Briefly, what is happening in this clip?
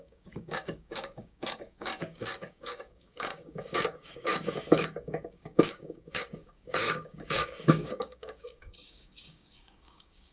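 Metal parts of an old slide projector's lamp housing being handled and fitted together by hand.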